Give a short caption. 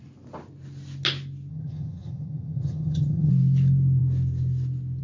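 Fingers being wiped with a paper napkin, a faint rustle.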